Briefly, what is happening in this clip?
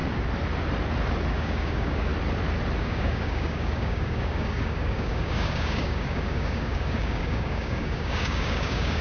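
John Deere sugarcane harvester running close by, its diesel engine giving a steady low hum under the rattle of its elevator loading cut cane into a truck trailer.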